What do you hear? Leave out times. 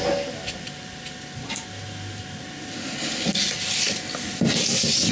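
A sheet of painting paper slid and turned on a cloth-covered table.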